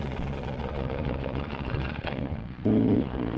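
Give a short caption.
Enduro dirt bike engine under way on a trail, its revs rising and falling constantly with the throttle.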